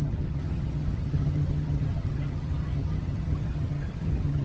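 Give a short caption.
A steady low rumble of engines idling.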